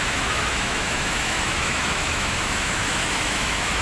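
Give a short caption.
Steady rain falling.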